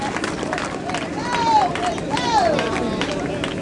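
Two drawn-out shouted calls, one about one and a half seconds in and another about a second later, over background crowd chatter.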